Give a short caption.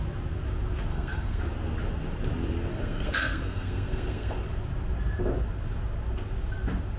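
Fire in a clay tandoor oven burning with a steady low rumble.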